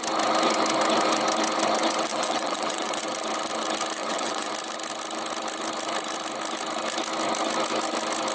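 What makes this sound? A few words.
milling machine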